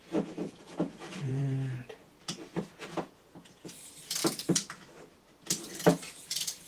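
Irregular clicks and light clatter of small 3D-printed plastic robot parts and alligator-clip leads being handled and clipped together.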